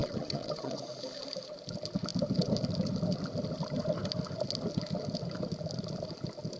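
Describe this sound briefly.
Underwater sound.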